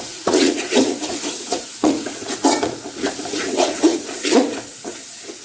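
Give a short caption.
A spatula scraping and knocking irregularly against a large aluminium pan as a thick onion-tomato masala is stirred and sautéed, with frying oil sizzling underneath.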